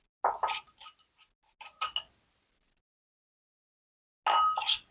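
Steel kitchen vessels clinking and scraping as crushed peanut masala is emptied from a steel mortar into a steel bowl: a few short metallic clicks near the start, two more about two seconds in, and a quick run of them near the end.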